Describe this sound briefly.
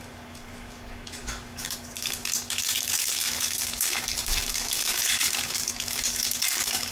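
Foil wrapper of a Bowman Chrome baseball card pack crinkling and tearing as it is ripped open by hand.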